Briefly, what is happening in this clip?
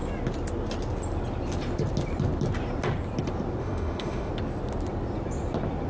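A woodpecker pecking at seeds on a wooden platform feeder.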